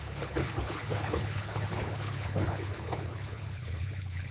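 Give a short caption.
Water splashing as a swimmer strokes and kicks across a pool, over a steady low rumble.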